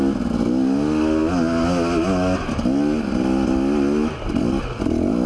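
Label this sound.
dirt bike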